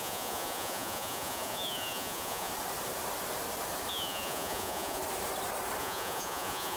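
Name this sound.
quail chicks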